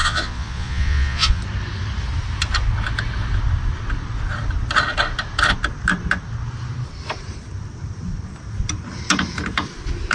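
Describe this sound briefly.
Ratcheting wrench clicking in quick runs as a new nut is run down on the bolt of an air-conditioning line brace.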